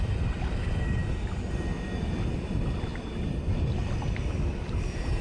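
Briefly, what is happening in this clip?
Wind buffeting the microphone in a steady, uneven rumble, over sea water washing against shoreline rocks.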